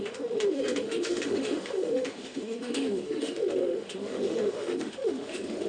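Macedonian Donek pigeons cooing, several low rising-and-falling coos overlapping without a break, with scattered short clicks and rustles above them.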